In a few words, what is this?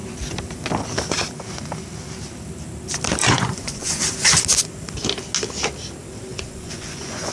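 paper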